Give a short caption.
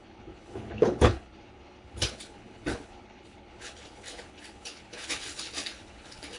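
Scattered knocks and clatter of kitchen items being handled and set down.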